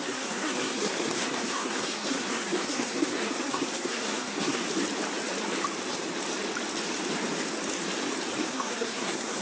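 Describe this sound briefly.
Steady water ambience: an even rushing hiss with a faint patter of droplets, holding level with no rise and fall.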